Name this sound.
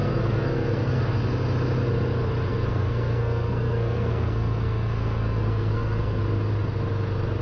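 UTV engine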